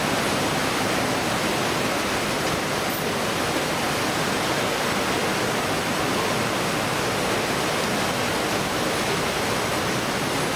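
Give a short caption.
Steady rushing noise of a fish-processing line: conveyor machinery running, with water spraying and flowing over the belts.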